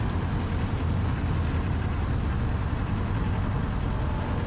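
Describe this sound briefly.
Kawasaki 400 naked motorcycle under way: steady engine running with wind and road noise.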